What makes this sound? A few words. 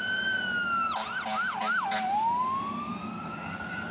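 fire truck siren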